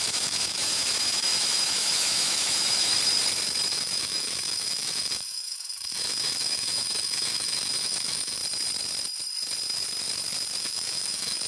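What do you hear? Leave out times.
Bosch RH540M SDS-max rotary hammer's brushed motor running at speed with its rear brush housing open, a loud steady whir with a high whine.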